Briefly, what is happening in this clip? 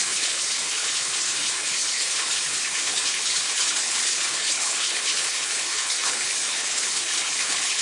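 Rainwater overflowing a gutter and pouring into grass, a steady splashing with rain falling around it.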